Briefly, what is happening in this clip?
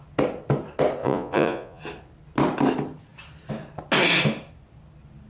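A person coughing and spluttering on a mouthful of dry ground cinnamon: a string of short coughs.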